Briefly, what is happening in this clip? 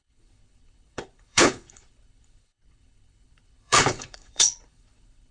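Steel screwdrivers clanking against the reel's metal handle shaft and the tabletop while prying at a stuck bearing: several sharp metallic knocks.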